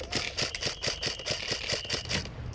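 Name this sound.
airsoft gun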